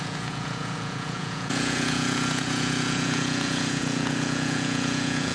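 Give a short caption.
An engine running steadily.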